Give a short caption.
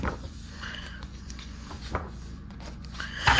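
Pages of a large art book being turned and handled by hand: scattered paper rustles and soft taps.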